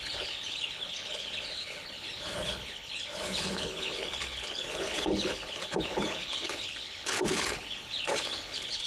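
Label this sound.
hammering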